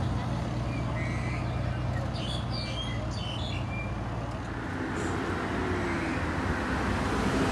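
An engine running at a steady idle, its hum weakening after about five seconds, with a few short bird chirps in the middle.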